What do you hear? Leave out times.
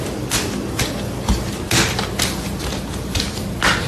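Scattered light clicks and taps of handling, irregularly spaced, from a hand on a plastic DVD case and the camera being moved about.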